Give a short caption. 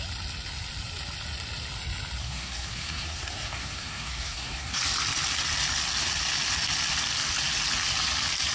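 Floor-fountain water jets splashing onto a tiled plaza.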